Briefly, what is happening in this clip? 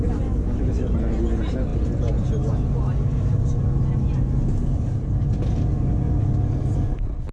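Passengers talking and moving about inside a crowded high-speed train coach standing at a platform, over a steady low hum.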